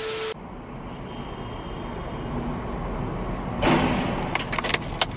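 A half-second burst of TV-static hiss with a steady beep tone, then road rumble inside a moving car. About four seconds in comes a loud crash as a truck's tall load strikes a highway overpass, followed by a quick run of sharp cracks.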